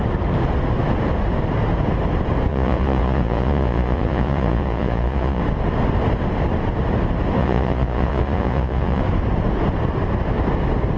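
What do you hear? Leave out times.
Steady rush of wind and road noise from a car cruising at speed, with wind buffeting the microphone.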